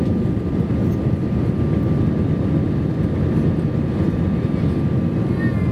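Airbus A320 cabin noise during the climb after takeoff: a steady low rumble of engines and airflow with a thin steady high whine running over it.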